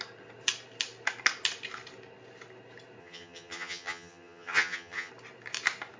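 Light plastic clicks and taps of fingers handling an open Holga 135 camera body and 35 mm film while loading the film, in scattered bunches with a quieter stretch in the middle.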